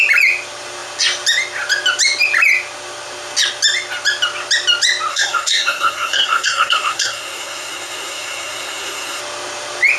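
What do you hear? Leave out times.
Cockatiel whistling.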